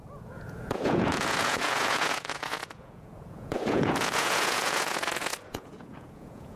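12-shot aerial firework cake firing its shells: three sharp bangs about two seconds apart. Each of the first two is followed by a second or two of dense crackling as the shell's sparks burst.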